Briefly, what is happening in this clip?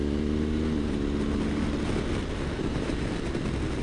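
BMW R1250 GS boxer-twin engine pulling on the open road, its pitch climbing as it accelerates.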